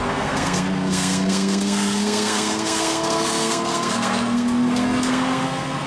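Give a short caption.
Touring car engine heard from inside the race car's cabin, revving up through the gears with a sharp drop in pitch at each change and falling away under braking. The sound changes abruptly a couple of times as the onboard view cuts to another car.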